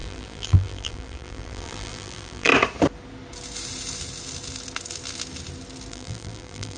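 Handling noise on a workbench as tools are swapped: a soft knock about half a second in, then a loud short clatter of knocks near three seconds as the wiring is set down and a small soldering iron is picked up. After that a faint steady hiss carries on.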